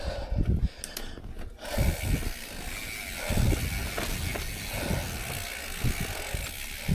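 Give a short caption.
Mountain bike coasting down rocky singletrack: the rear hub's freewheel ratchet buzzing steadily, with frequent knocks and rattles from the tyres and bike over rocks.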